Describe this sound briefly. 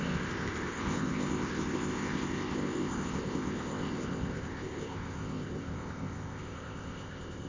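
John Deere tractor's diesel engine running steadily.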